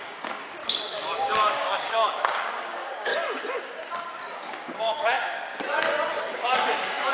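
A basketball bouncing on a hardwood gym floor, with sneakers squeaking in short high chirps as players scramble and run.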